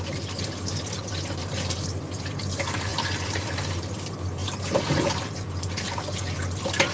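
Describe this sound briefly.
Steady watery hiss over a low hum.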